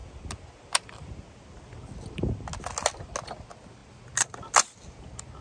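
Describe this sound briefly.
Metallic clicks of an AR-15 magazine being handled and seated in the rifle's magazine well.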